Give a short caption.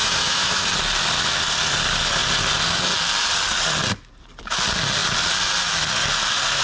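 AUTDER 6-inch cordless mini chainsaw with a brushless motor cutting through a tree limb: a steady high-pitched motor whine with the chain rasping through the wood.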